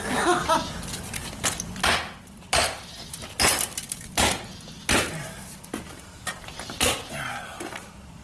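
Sharp hammer blows on wooden formwork boards, about seven strikes at uneven intervals, as the shuttering is knocked loose from the edge of a freshly poured concrete foundation.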